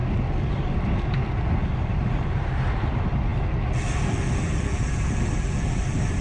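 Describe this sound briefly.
Bicycle riding on the road, with a heavy, constant rumble of wind and road noise on the helmet- or bar-mounted action-camera mic.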